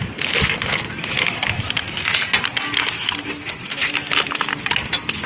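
Irregular light clicks and crackles, with a faint steady hum about halfway through.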